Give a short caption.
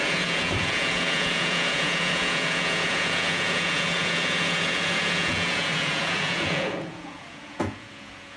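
Metal lathe spindle starting with a sharp clunk and spinning a piston held in a three-jaw chuck, with no cut being made.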